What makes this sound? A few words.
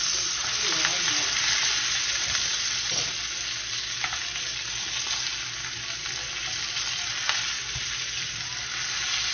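frying steak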